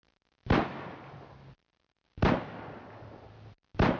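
Three loud, sharp bangs about a second and a half apart, each trailing off in a noisy, crackling decay and each cut off abruptly into a moment of silence before the next.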